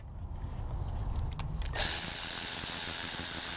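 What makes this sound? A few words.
power ratchet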